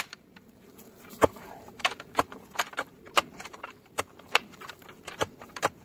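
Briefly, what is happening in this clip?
Steel clamshell post hole digger being worked in a hole.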